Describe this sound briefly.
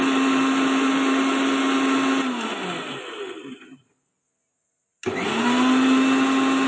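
Electric mixer grinder with a small stainless steel jar grinding green chutney.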